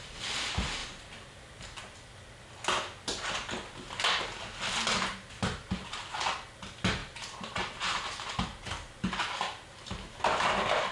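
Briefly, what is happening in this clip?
Irregular rustling, crinkling and light knocks of cardboard, paper and foil packs being handled as a sealed box of hockey cards is opened and its packs are taken out.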